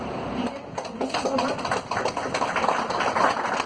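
A small group applauding, starting about a second in and building to a dense patter of many hands clapping.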